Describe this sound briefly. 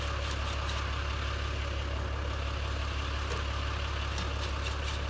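Steady low drone of an idling engine.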